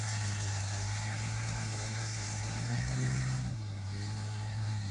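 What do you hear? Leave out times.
Rock-crawling truck's engine working at low speed over rocks, its pitch rising and falling again and again as the throttle is worked.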